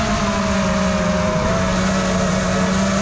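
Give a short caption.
FPV drone's motors and propellers whining steadily, the pitch wavering up and down with the throttle, over a constant rush of wind noise.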